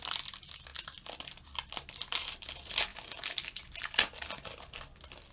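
Silver foil wrapper of a Panini football card pack being torn open and crinkled by hand: a run of sharp, irregular crackles, a few louder ones standing out.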